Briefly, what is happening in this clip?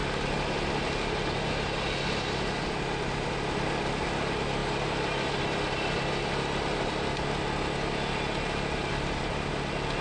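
Small 250cc motorcycle engine running at a steady pace while riding along a road, with a steady low drone under wind and road noise.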